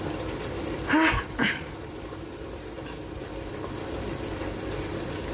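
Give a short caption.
Tomato stew simmering under a glass lid, a steady bubbling.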